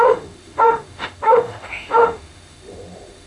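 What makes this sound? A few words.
dog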